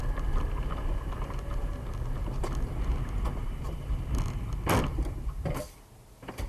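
Steady low road and engine rumble inside a moving car, then one loud sharp bang about four and a half seconds in as an oncoming car strikes it, a smaller knock just after, and the rumble falls away.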